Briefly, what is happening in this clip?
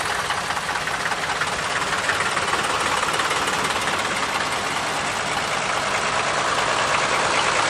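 Vintage farm tractors' diesel engines running at low speed as the tractors drive past one after another, the sound swelling and fading several times as each one passes.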